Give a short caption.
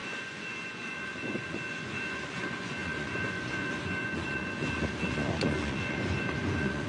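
Canadian National mixed freight train's cars rolling past, their wheels clattering on the rails, with a steady high tone above the noise.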